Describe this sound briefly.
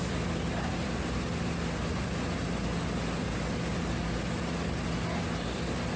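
Grooming-salon pet dryer blower running steadily: a loud rush of air over a low motor hum.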